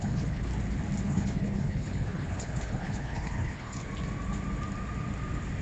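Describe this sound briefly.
Heavy thunderstorm rain pouring steadily, with close drops ticking sharply on a hard surface.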